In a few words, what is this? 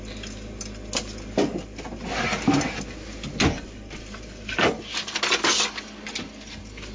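kitchen utensils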